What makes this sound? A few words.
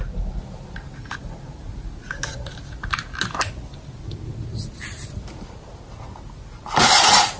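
plastic beads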